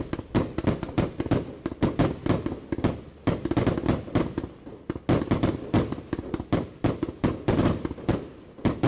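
Red Wire 'Ghost Machine' 100-shot firework cake firing in rapid succession, about four to five loud shots and bursts a second, stopping near the end.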